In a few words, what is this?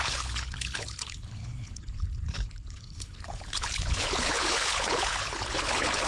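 water splashing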